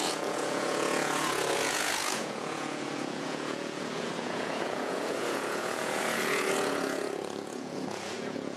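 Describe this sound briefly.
Classic racing motorcycles passing one after another, with engine noise from the circuit in between. Each pass swells up loudly and fades away.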